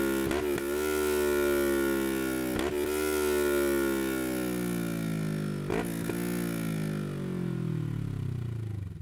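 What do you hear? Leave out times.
Kawasaki Versys 650 parallel-twin engine through an Akrapovic Racing Line full exhaust, revs falling slowly and steadily from high toward idle. Three or four short sharp cracks break in along the way.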